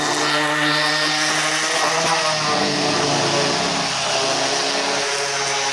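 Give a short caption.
Electric random orbital sander running continuously while lightly scuff-sanding a Douglas fir board, its hum wavering in pitch as it is pressed and pushed along the wood.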